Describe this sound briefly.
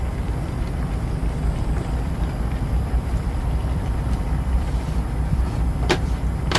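Steady low rumble of the stove under a wok of cooking vegetables.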